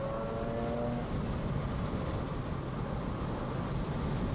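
Mazda RX-8's twin-rotor rotary engine under way, heard from inside the cabin. Its note climbs slightly for about the first second, then fades into a steady rumble of road and tyre noise.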